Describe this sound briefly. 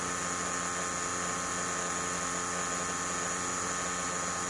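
A 3D-printed diaphragm air pump driven by a small electric motor, running steadily at a constant pitch as it pumps air into bags under a 10-pound weight.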